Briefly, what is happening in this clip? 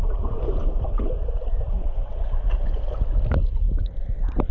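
Underwater camera audio: a muffled, steady low rumble of moving water with gurgling bubbles and scattered knocks as a swimmer kicks past with fins.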